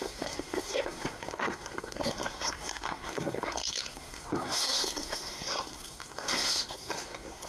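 A person slurping saucy instant fire noodles off chopsticks in a few hissing pulls, the loudest about four and five seconds in, with wet chewing and lip smacks between.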